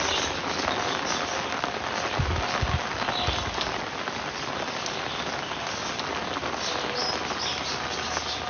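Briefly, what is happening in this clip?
Steady rain falling, an even hiss of drops.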